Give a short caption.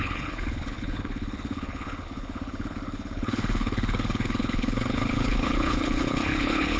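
Motorcycle engine running under a rider's throttle, its pitch rising and falling.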